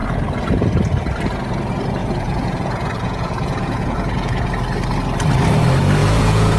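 Motorboat engine running, getting louder about five seconds in, when a steady humming tone comes in over the low rumble.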